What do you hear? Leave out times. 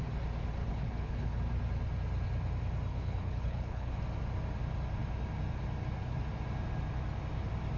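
Semi-truck's diesel engine running steadily at a low, even drone as heard inside the cab, over constant road noise.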